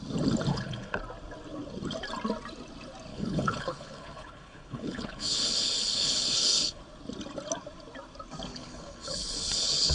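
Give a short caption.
Scuba diver breathing through a regulator underwater.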